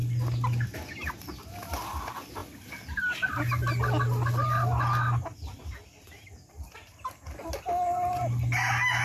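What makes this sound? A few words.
chicken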